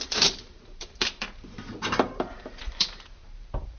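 Scattered light clicks, knocks and rustles of handling as a refrigerator's power cord is picked up and carried to a wall outlet, with its plug pushed into the socket near the end.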